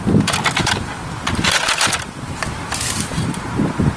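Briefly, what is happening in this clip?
Plastic clicks and clatter from handling the magazines on a Nerf Hail-Fire blaster's rotating clip ring, coming in short clusters several times, over a low rustle of dry grass.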